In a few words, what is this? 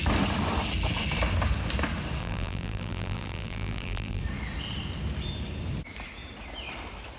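mountain bike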